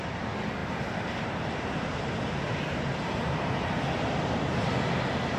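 Steady rushing background noise with a low rumble, getting slowly a little louder and with no distinct events.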